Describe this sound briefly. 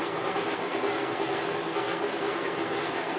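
A model N&W J 4-8-4 steam locomotive and its passenger cars running past on the layout's track: a steady running noise with rapid clicking from the wheels.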